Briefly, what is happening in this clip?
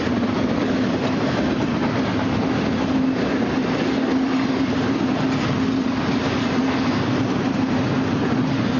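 Double-stack intermodal container train's well cars rolling past at close range, steel wheels clattering over the rails in a loud, steady rumble with a constant hum running through it.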